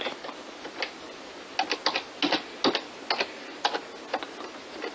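Typing on a computer keyboard: irregular keystroke clicks, a few at first, then quicker runs of keys from about one and a half seconds in.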